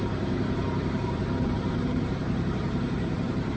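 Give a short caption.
Kenworth W900 semi truck's diesel engine running steadily at cruise with road rumble, heard from inside the cab while driving through a road tunnel.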